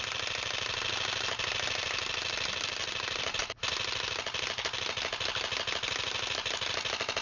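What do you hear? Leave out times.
Airsoft guns firing on full auto, a fast rattle of shots with BBs smacking into an LCD computer monitor's screen.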